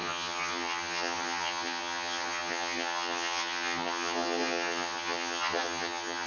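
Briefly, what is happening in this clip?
Shallow forest stream running over stones in a small riffle: a steady flow of rushing, trickling water.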